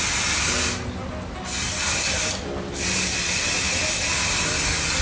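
Aerosol can of pink temporary hair-colour spray hissing onto a strand of hair in three bursts, with two short pauses between them.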